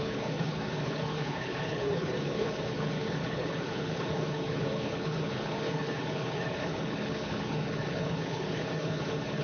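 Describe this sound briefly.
Steady drone of heavy machinery running, engine-like, with several constant tones and no change in pace.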